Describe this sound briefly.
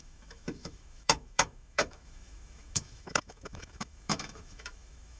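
Irregular sharp taps and knocks of a hand tool against the sheet-metal boot floor of a Subaru Impreza as old sound-deadening material is chipped off.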